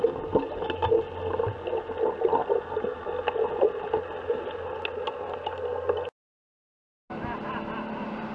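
Underwater sound picked up through an action camera's housing: a muffled, steady rumble with scattered sharp clicks and bubbling, which cuts off about six seconds in. After a second of silence, a motorboat runs at speed, its steady engine hum under the rush of the wake.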